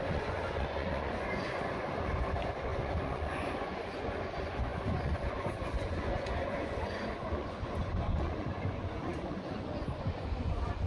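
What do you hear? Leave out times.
Outdoor ambience: wind gusting on the microphone over a steady rushing background.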